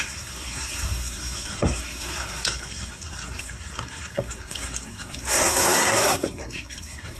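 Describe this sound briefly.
Transmission fluid dripping into a drain pan in a handful of separate, irregular drops.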